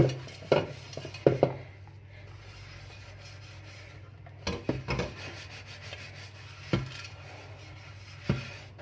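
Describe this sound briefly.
A ridged nonstick grill pan scrubbed with a sponge in a stainless steel sink, with quick rubbing strokes and a few knocks of the pan against the sink.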